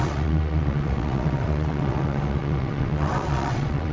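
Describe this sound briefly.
Powered-up Femco HL-35 CNC lathe humming steadily.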